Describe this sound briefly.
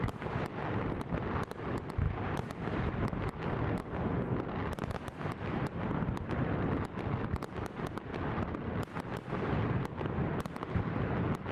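Fireworks display.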